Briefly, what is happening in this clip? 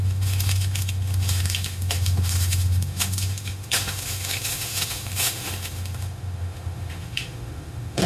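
Plastic packaging crinkling and tearing as a small cardboard box of camera batteries is unpacked by hand, with many small crackles throughout.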